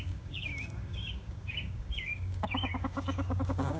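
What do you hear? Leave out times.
Hens clucking in short repeated runs, with many brief high chirps in between.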